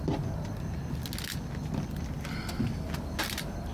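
Rubber bands snapping one after another onto the rind of a watermelon as they are stretched around its middle: sharp smacks every second or so, some in quick pairs, over a low steady background rumble.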